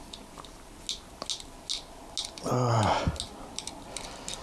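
Light, sharp clicks and taps at irregular intervals, about eight in all, from a small screwdriver and tiny screws being worked out of the plastic body of a Holy Stone HS170 micro quadcopter. A short, low vocal hum from a person comes a little past halfway.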